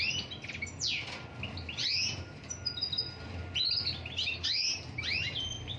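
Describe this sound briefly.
Male European goldfinch singing: phrases of quick, high twittering and sweeping chirps with short pauses between them.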